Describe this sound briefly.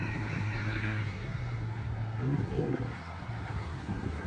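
A vehicle engine running with a steady low hum.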